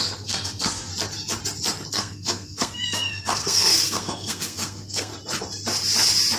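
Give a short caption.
A long-haired white kitten mewing up at an adult white cat.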